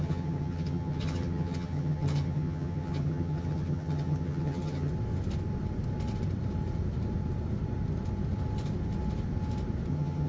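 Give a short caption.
Cabin noise of a Boeing 787-10 on final approach with flaps extended: a steady low rumble of airflow and engines, with a steady hum running through it.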